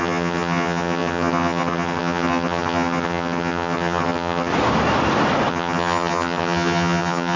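Steady city street traffic noise: an even rumble and hiss of cars and buses running on the surrounding roads.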